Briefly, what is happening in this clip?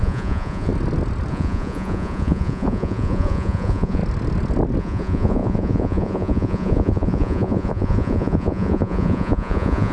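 Steady rumbling wind and road noise while riding an electric bike at speed, the wind buffeting the microphone.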